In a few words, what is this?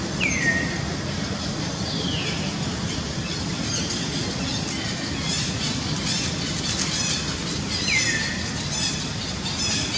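animal calls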